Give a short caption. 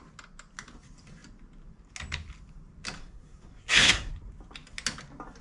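Power drill boring out the rivet pins on a metal seat bracket with a plain twist bit. It starts and stops in several short bursts, with knocks between them.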